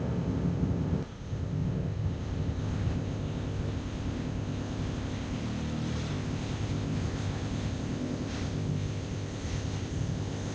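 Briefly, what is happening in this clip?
Sea-Doo personal watercraft running at speed, its engine note over the rush of spray, with wind on the microphone. The engine pitch falls and climbs again several times as the throttle changes.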